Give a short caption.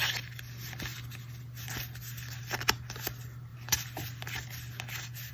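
Magic: The Gathering cards being slid and flipped through by hand: faint, irregular soft clicks and scrapes of card stock, over a low steady hum.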